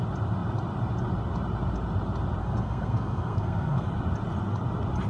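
Steady low road and engine rumble inside a slow-moving car's cabin. A brief, short pitched sound cuts in near the end.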